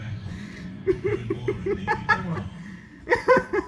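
Several people laughing in quick, rhythmic bursts, with a louder, higher burst of laughter a little after three seconds in.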